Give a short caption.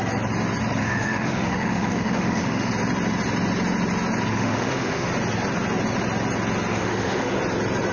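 Soybean dehulling machine running steadily, a loud even mechanical drone from its motor and hulling mechanism as it splits soybeans and strips off their skins.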